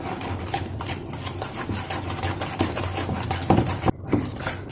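Wire whisk beating powdered sugar, sunflower oil and vanilla essence in a mixing bowl: faint, repeated short strokes of the whisk against the bowl.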